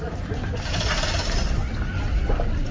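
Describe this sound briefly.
Indistinct background voices over a steady low rumble, with several stretches of hissing noise.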